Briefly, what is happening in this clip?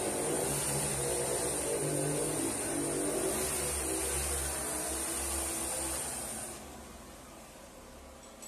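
Small air-cooled engine on water-well drilling equipment, running loud and steady with a high whine over its rumble.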